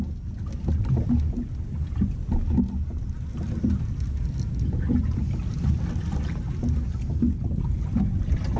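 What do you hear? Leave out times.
Steady low rumble of wind on the microphone and water moving around a small boat at sea, with scattered faint clicks.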